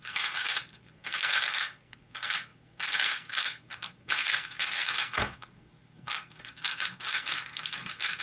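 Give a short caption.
MoYu Weilong GTS3M Lite 3x3 speedcube being turned very fast: dense runs of plastic clicking and rattling from rapid finger turns, broken by brief pauses.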